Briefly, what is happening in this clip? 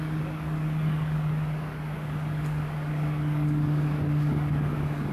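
Diesel hood locomotive running at low revs as it approaches slowly, a steady engine hum.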